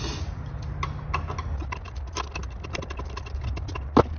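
Light metallic ticks and clicks of a 5/16 Allen key being turned by hand to back out the seal retainer screws on a steel retrieval tool, with two sharper knocks near the end, over a steady low hum.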